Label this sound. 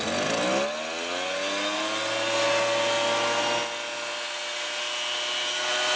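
mist blower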